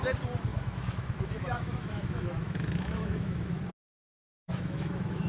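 Low, evenly pulsing rumble of an idling engine under snatches of voice. It cuts out to silence for under a second about three and a half seconds in, then resumes.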